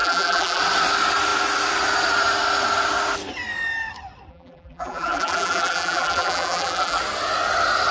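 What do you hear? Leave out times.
Chemical Guys electric pressure washer running steadily while its foam cannon sprays, the pump droning under the hiss of the spray.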